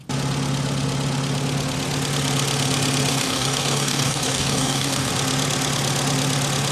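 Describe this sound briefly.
Suzuki Esteem's 1.3-litre carburetted four-cylinder engine idling steadily, heard close up from a wireless microphone held over the engine bay.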